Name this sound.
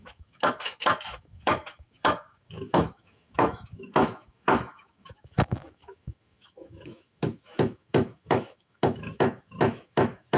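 hammer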